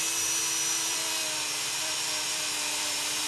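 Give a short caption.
Podiatrist's electric rotary nail drill with a small burr running continuously as it grinds down thickened fungal toenails, giving a steady high whine that shifts slightly in pitch now and then.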